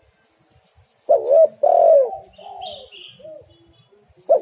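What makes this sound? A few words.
dove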